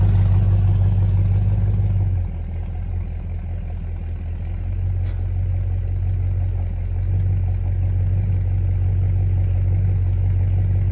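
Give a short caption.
Truck engine running at a steady idle, heard from underneath the vehicle as a constant low drone.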